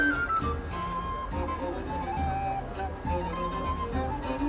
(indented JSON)
{
  "title": "Budapest, Vorosmarty Square, Christmas Fair 2010",
  "date": "2010-11-26 16:23:00",
  "latitude": "47.50",
  "longitude": "19.05",
  "altitude": "117",
  "timezone": "Europe/Budapest"
}